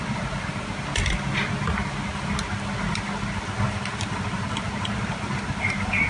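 Scattered light clicks and taps from fingers handling an iPhone 6s Plus, tapping its screen and gripping its frame, over a steady low hum.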